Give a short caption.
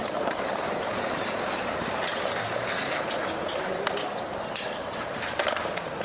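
Skateboard wheels rolling over stone paving and concrete, a rough rolling noise, with sharp clacks of the board striking the ground now and then.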